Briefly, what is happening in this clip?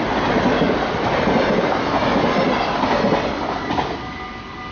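Level-crossing warning bells ringing steadily while a yellow-and-blue NS double-deck electric train passes.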